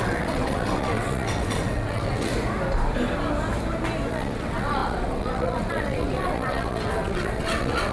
Lane, Mínshēng St, New Taipei City - Food Street
New Taipei City, Taiwan, 13 November, 17:41